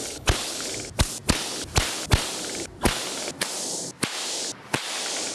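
A bullwhip cracked again and again: about ten sharp cracks at uneven spacing, with a steady hissing rush between them. Each crack is the whip's tip breaking the sound barrier, a small sonic boom.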